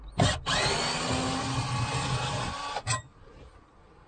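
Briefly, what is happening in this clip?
Cordless drill-driver backing out the screws that fix a rock-and-roll bed frame to the van floor.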